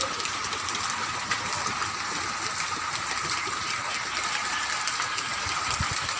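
Steady outdoor hiss with a faint high steady tone and a few small clicks, and low rumbles near the end.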